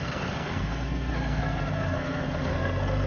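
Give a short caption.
Lada Niva engines running during a tow recovery out of mud.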